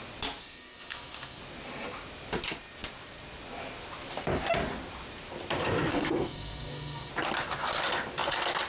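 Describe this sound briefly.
Raw chicken wings being laid one by one into a disposable aluminium foil pan: irregular taps, clicks and crinkles of the thin foil.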